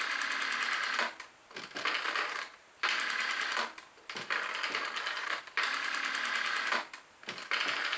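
Rotary telephone dial being turned and spun back, number after number. Each return is a whirring run of fast clicks about a second long, with short pauses between digits, about seven or eight in all.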